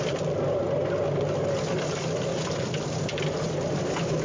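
Electric drum-type chicken plucker running with a steady motor hum while a chicken is turned against its spinning rubber fingers, with scattered light knocks.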